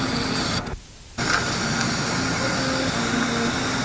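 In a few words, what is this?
hiss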